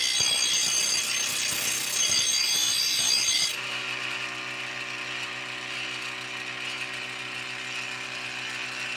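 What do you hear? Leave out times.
A pulley-driven grinding wheel spinning with a steady hum.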